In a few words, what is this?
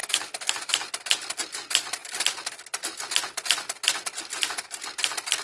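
computer mouse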